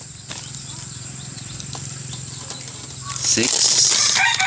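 Burnt, delaminated circuit board layers and their glass-fibre cloth rustling and crackling as gloved hands bend and pull them apart, loud for about the last second and a half after a quieter stretch of small clicks over a faint steady hum.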